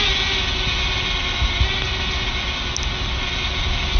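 Small camera drone's propellers humming steadily as it climbs overhead: a faint whine of several steady tones over a low rumble, dipping briefly in pitch at the start.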